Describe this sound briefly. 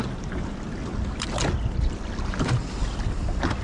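Wind rumbling on the microphone and choppy waves slapping against a boat's hull.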